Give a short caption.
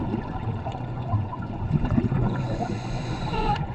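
Scuba regulator breathing underwater, heard through the camera housing.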